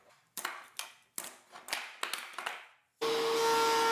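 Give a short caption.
Bar clamps being handled and tightened on a glued-up wooden block, a run of irregular clicks and scrapes.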